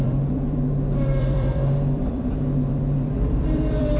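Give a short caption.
New Holland Boomer 55 compact tractor's diesel engine running, heard from inside the cab, while the front loader is worked with the joystick; higher tones over the engine rise and fall in pitch several times as the loader moves.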